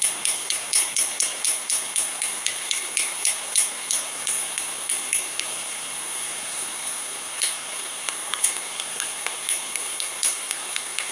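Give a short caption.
Two sticks of chalk tapped against each other.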